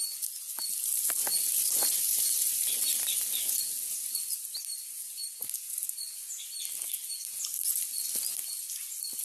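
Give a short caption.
Outdoor ambience.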